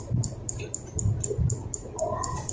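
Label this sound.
timer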